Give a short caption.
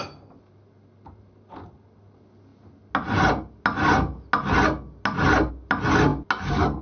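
Hand file (a multifile) filing the flat face of an aluminium block in even back-and-forth strokes.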